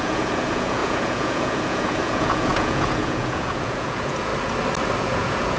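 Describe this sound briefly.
Steady engine and road noise heard inside a Citroën car driving slowly on a narrow lane.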